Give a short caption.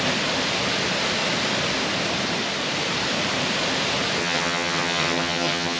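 Steady rush of white water from Sol Duc Falls and the Sol Duc River pouring over rocks.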